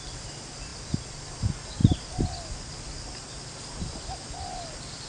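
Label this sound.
bird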